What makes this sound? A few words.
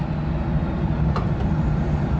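grocery handling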